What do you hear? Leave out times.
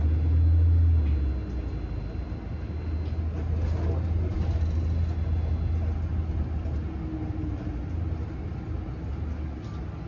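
Solaris city bus heard from inside the cabin as it drives.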